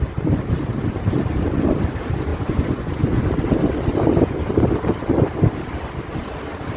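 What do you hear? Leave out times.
Wind buffeting the microphone.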